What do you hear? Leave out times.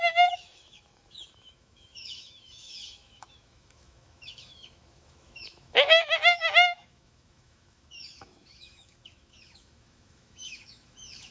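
Otters calling.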